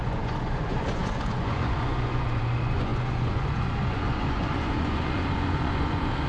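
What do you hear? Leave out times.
Honda CG 125 single-cylinder motorcycle engine running steadily under way, its pitch rising and falling a little, over a steady rush of wind.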